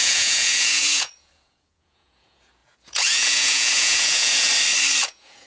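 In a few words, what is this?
drill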